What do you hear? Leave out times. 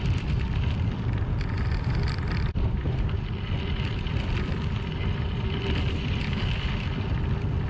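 Wind buffeting the microphone during a bicycle ride, a steady low rumble with hiss above, mixed with the tyres rolling over a crushed-limestone trail.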